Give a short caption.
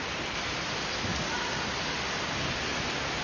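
Steady, even outdoor noise: a broad hiss with a low rumble underneath, holding level throughout.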